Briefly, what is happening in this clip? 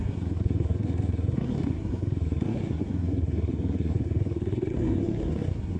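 Kawasaki KFX 450R quad's single-cylinder four-stroke engine running while riding, the revs rising and falling with the throttle.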